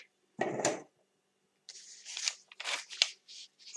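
Clear plastic cutting plate of a Big Shot die-cutting machine being handled and laid over metal dies. One loud plastic clatter comes a little over half a second in, then a run of light clicks and scrapes.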